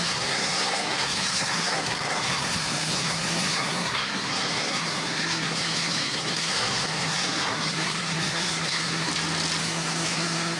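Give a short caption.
Hardee Brush Tiger hydraulic rotary cutter chopping through brush and tree limbs, wood splintering and crackling, over the steady drone of the TYM T474 tractor's engine running the PTO-driven hydraulic pump.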